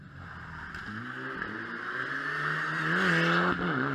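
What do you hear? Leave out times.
Rally car engine coming up to a hairpin, its revs rising and wavering as it turns through the bend.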